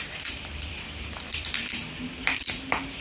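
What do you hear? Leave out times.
Small clicks and taps of 3D-printed plastic puzzle pieces being handled and pushed together by hand, coming in a few quick clusters between quiet stretches.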